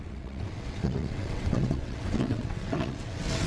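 Car running, heard from inside the cabin: a steady low engine and road rumble with a few knocks. A rush of tyre and wind noise swells near the end.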